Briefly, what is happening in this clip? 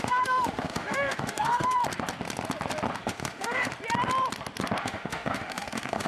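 Paintball markers firing in rapid strings from several players at once, a dense run of quick pops. People shout and call over the firing.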